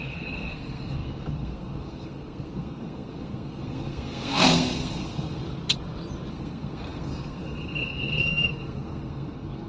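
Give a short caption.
Steady engine and road noise heard from inside a moving car.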